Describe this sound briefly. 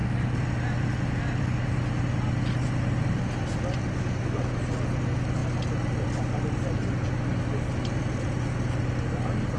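A steady low engine hum, idling.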